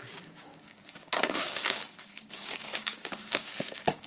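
Plastic shrink-wrap film being peeled off a cardboard CD box and crinkled by hand. It comes in irregular crackling bursts starting about one and a half seconds in, with a few light knocks near the end.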